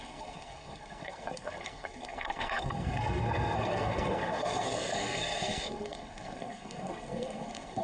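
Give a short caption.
Scuba diver breathing through a regulator underwater.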